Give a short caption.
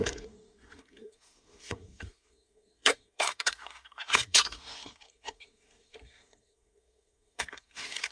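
Irregular sharp knocks, clicks and scrapes in short clusters.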